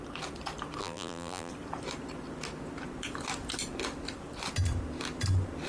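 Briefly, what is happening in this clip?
Eating sounds.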